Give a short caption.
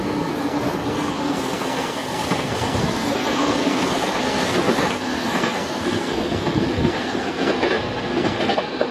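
JR Kyushu 813-series electric multiple unit passing close by, a loud rush of wheel and rail noise with clattering.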